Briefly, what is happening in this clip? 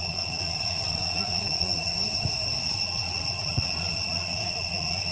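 Insects droning in one steady high-pitched tone, with a low rumble underneath.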